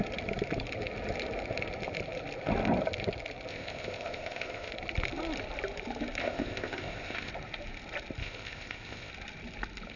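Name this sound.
air bubbles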